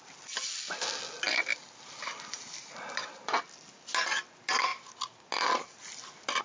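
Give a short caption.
Food sizzling hard over a charcoal fire, the sizzle slowly dying down.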